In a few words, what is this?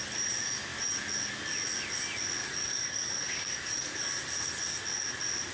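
insect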